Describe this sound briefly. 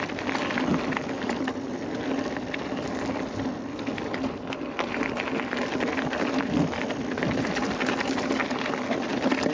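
Niner 29er mountain bike being ridden down a rough dirt singletrack.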